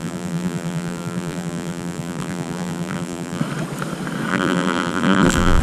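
Soft lapping of shallow water with light wind. A little after three and a half seconds in, wind rumble and handling knocks on the body-worn camera's microphone grow louder, with one sharp knock, as the spinning rod is moved out over the water.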